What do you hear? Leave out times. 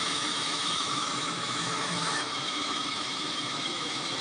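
Sawmill band saw running steadily as it rips a slab of rain tree wood.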